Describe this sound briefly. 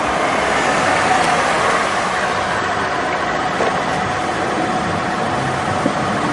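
Nissan sedan pulling up and idling at the curb, a steady engine hum.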